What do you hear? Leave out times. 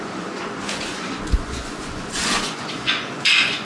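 Scattered clicks, knocks and scrapes of network equipment being handled and slid into a metal server rack.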